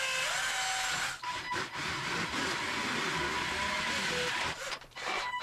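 Cordless drill boring through a plastic back panel, first with a small pilot bit and then with a step drill bit, its motor whining steadily. A few sharp clicks come near the end.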